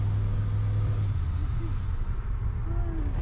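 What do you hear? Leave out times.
Car driving on the road: steady low engine and road rumble.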